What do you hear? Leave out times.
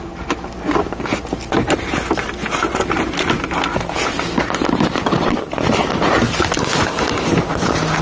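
Irregular plastic clicks, snaps and crinkling of a 2004 Volvo XC90's gear shifter boot and console trim being pried and worked loose by hand.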